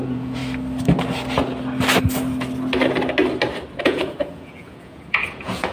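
Knocks and clatter of a plastic floor-cleaner jug being picked up and handled, over a steady low hum that stops about three and a half seconds in.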